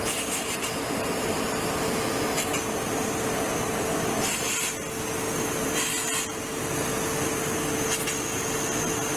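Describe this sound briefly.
Laser cutting machine cutting steel plate.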